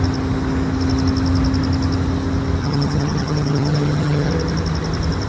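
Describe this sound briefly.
Steady low hum of engine or machinery noise.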